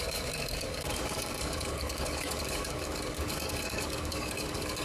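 A 12-volt car fan motor running steadily as a blower on a miniature steam locomotive's smokestack, drawing air through the fire tubes to get the fire going. One short click about two and a half seconds in.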